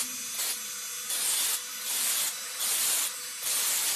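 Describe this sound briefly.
Dremel-style rotary tool with a thin cutoff wheel running at high speed and grinding into the plastic shell of an AirPod charging case: a steady motor whine under a high gritty hiss.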